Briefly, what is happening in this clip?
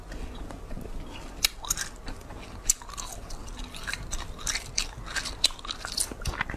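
Close-up biting and chewing of a swirl-shaped piece of coloured ice: a run of sharp crunches and crackles.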